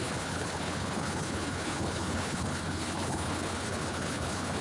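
High-pressure water spraying onto a car from the side blaster nozzles of a Magic Wand Nexus touch-free car wash: a steady hiss of spray over a steady low hum.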